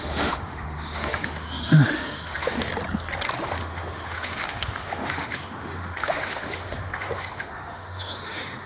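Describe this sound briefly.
Black Barbour rubber wellington boots wading through a shallow stream: irregular sloshing, splashing steps over running water.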